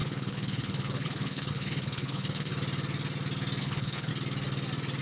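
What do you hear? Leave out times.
Outrigger boat's engine running steadily at cruising speed, a constant low drone with the rush of water and wind over it.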